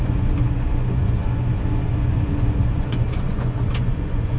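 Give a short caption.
Massey Ferguson tractor's diesel engine running steadily while driving in the high-speed ('rabbit') range, heard from inside the cab.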